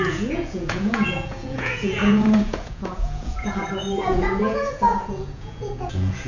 Court-St.-Étienne, Belgique - Family life
A classical family life in Belgium. In a peaceful way of life, people discuss and young children plays.